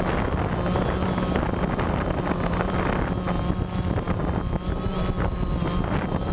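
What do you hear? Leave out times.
DJI Phantom quadcopter's motors and propellers whining steadily, picked up close by the camera on the drone itself, with scattered crackles.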